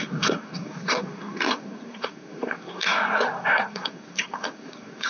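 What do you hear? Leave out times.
Close-up chewing of a mouthful of spicy green papaya salad.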